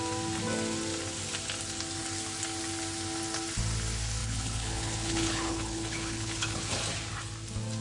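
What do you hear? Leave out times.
Ground meat, fried onion and cooked split peas sizzling in a frying pan while a plastic spatula stirs and scrapes them around the pan.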